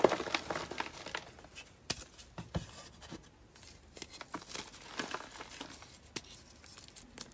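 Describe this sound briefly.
A reformed gym chalk bubble slab being crushed by hand: dry crunching, with sharp snaps as pieces break off and a crumbling hiss as the chalk falls to powder.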